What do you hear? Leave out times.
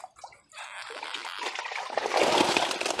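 A keepnet being hauled out of the river, water pouring and splashing out through the mesh.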